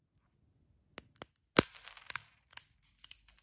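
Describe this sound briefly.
Walnut shells being cracked in a metal hand nutcracker. There are repeated clusters of sharp cracks and crunching as each shell gives way.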